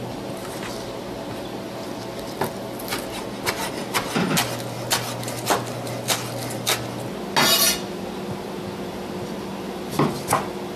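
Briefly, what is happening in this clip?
Corn kernels sizzling in an enameled cast-iron braiser as a metal utensil stirs and clinks against the pan.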